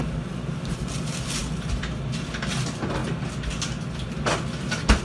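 Light knocks and handling noises off-camera over a steady low hum, with one sharper knock about four and a half seconds in.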